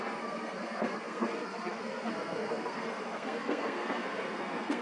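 Seoul Metro electric subway train running on rail tracks: a steady rolling rumble with a few sharp clicks of the wheels over rail joints.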